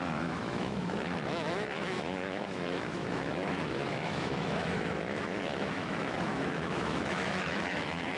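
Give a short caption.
A pack of motocross bikes racing, their engines revving up and down in pitch as riders accelerate through the corners and over the jumps, blending into one continuous drone.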